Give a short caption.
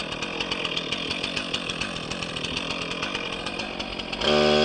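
Small chainsaw with a short bar idling with a rapid, even chatter, and revved to full throttle again and again. Each burst rises in pitch, holds and falls back.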